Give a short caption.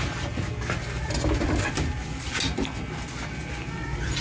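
Stainless steel dog bowl clinking and knocking as it is handled and set down on a tiled floor: a scattered series of sharp clinks.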